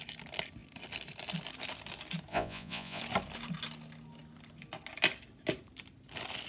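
Small clear plastic bag crinkling and rustling as fingers work plastic parts out of it, then a few sharp clicks near the end as a clear plastic stand is set down.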